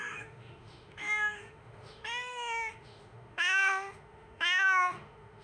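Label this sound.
cat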